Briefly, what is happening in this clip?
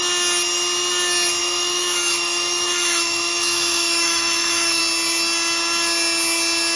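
Handheld rotary tool running with a steady high whine as its small sanding drum works a little steel knife blade.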